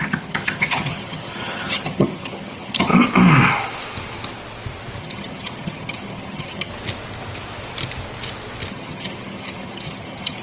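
Small metal parts and hand tools handled on a work surface: a run of light clicks and taps, a louder clatter about three seconds in, then only faint occasional ticks.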